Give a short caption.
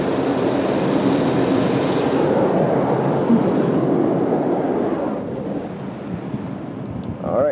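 Touchless automatic car wash spraying the car, heard from inside the cabin.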